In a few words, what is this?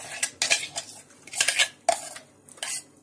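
utensil scraping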